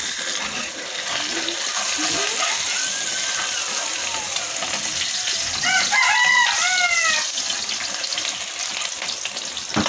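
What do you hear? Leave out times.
Egg sizzling as it fries in oil in a pan, stirred with a metal spatula.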